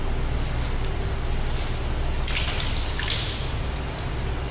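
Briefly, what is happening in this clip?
Water running from a washroom tap and splashing as a face is washed, with a steady low hum underneath.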